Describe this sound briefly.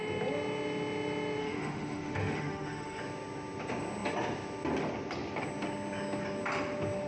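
Hydraulic plastic injection moulding machine running through its cycle: a steady whine from its hydraulic system that shifts pitch a couple of times, with a few sharp clunks from the mould and moving parts.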